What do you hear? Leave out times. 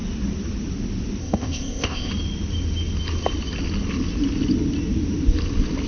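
Outdoor ambience beside a stream.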